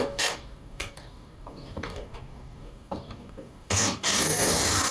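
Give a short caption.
An electric screwdriver unscrewing the screws of a washing machine's motor control board.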